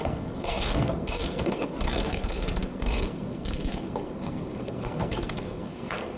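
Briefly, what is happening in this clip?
Hand socket ratchet clicking in quick runs as it backs out the Torx screws holding the dishwasher's door hinges.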